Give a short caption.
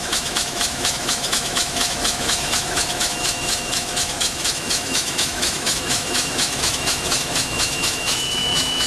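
CT-9914 left-handed wicketer, a plastic bag-making machine, running steadily with clear film feeding through its rollers. Its cycling mechanism makes a rapid, even, repeating clatter.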